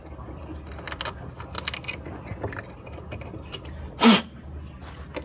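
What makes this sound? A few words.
air puffs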